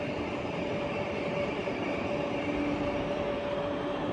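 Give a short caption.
KTX-I high-speed train, a 20-car set, running past on the rails and pulling away: a steady rushing of wheels and air with a faint hum.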